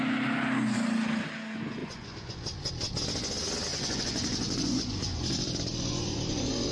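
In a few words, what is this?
car engine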